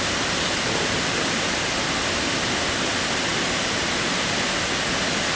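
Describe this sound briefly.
An 18-foot waterfall running heavy with rainwater.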